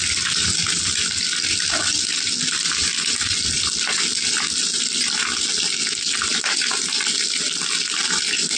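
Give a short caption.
Scrambled eggs sizzling steadily in a steel kadai as a steel spatula stirs them, with frequent clicks and scrapes of the spatula against the pan.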